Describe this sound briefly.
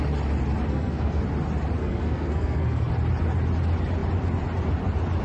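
Steady low rumbling background noise with an even hiss above it.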